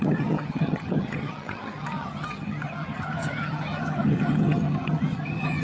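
Many young children shouting and calling out at once during a mini rugby match in play, their voices overlapping with no clear words, with a louder patch of voices about two-thirds of the way through.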